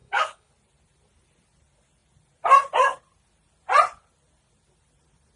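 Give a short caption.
A dog barking: six short barks, singly and in quick pairs.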